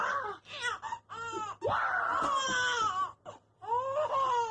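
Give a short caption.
Toddler's voice: several long, high-pitched cries and squeals, the pitch sliding up and down, with short breaks between them.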